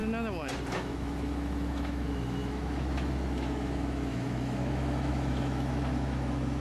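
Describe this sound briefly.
Bobcat mini excavator's diesel engine running steadily as it digs.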